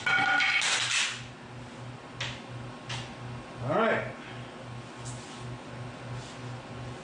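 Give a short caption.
Steamed wooden board being handled and worked into a bending jig: a few sharp knocks.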